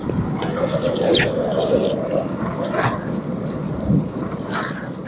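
Longboard wheels rolling over wet asphalt: a steady watery hiss from the damp road surface, with a few short sharp clicks from the wheels about a second and a half, three and five seconds in.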